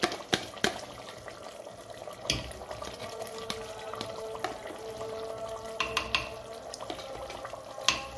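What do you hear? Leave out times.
Chicken and spice masala cooking in ghee in a clay pot with a steady low sizzle, with scattered sharp clicks and scrapes of a spoon against the pot as yogurt is stirred in.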